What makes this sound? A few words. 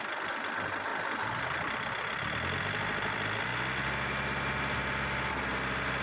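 tractor engine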